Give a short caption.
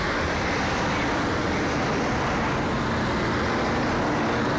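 Road traffic.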